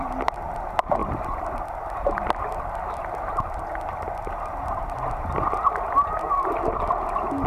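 Pool water heard from underwater through a submerged waterproof camera: a steady muffled gurgling hiss with scattered sharp clicks and faint, warped voices from the swimmers.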